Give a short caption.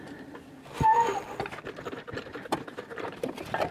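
Metal clunks and clicks from car front suspension parts being levered and forced into place.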